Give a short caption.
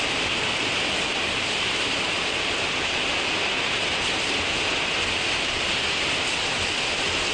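Heavy rain pouring down in a steady, even hiss that holds without a break.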